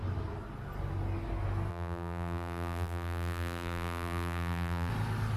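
Street traffic: motor vehicles running and passing close by, a steady low engine hum under tyre and road noise that swells about two and a half seconds in.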